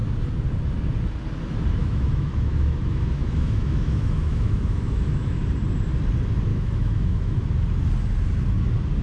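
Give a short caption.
Honda motorcycle's engine running with road noise as it rides slowly through traffic.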